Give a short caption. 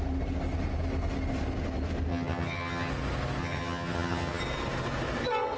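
A run of short clips of diesel locomotives and trains passing, the engines rumbling and the cars rolling on the rails.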